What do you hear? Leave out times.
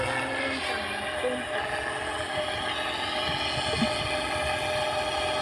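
New Holland 8060 combine harvester running as it cuts rice: a loud, steady, many-toned machine drone.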